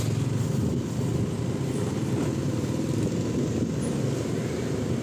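Motorcycle engines running with road noise, heard while riding along, other motorbikes passing; the low rumble is loudest in the first second, then steady.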